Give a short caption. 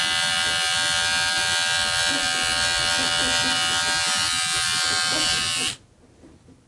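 Small handheld electric pet grooming tool running at a steady pitch.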